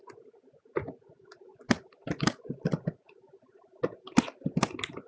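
Computer keyboard typing: two short runs of keystrokes, one starting about half a second in and another around three and a half seconds in, over a faint steady hum.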